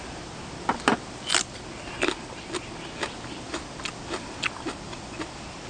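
Crisp bites into a raw cucumber chili pepper: a few loud crunches, then steady crunchy chewing at about three crunches a second.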